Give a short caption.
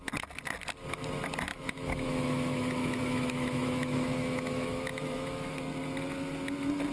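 Yamaha 70 outboard motor running hard at planing speed.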